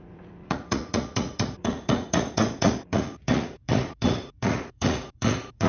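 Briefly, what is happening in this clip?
A hammer tapping a driver held on a new main bearing, seating it in its bore in the aluminium crankcase half.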